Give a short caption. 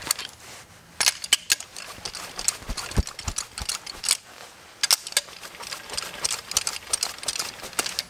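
Socket ratchet clicking in fast runs as the nuts on an engine's main bearing caps are spun off their studs.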